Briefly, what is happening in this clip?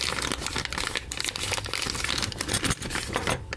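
Clear plastic bag crinkling and rustling as hands work a steel corner brace out of it.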